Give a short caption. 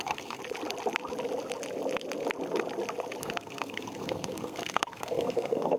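Underwater sound of moving seawater, heard muffled through an underwater camera's housing: a steady wash with many small clicks and crackles.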